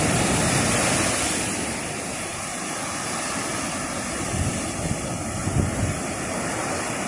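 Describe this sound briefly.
Ocean surf breaking on a sandy beach.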